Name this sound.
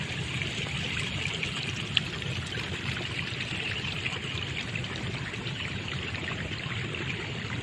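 running water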